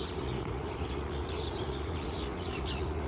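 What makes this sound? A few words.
birds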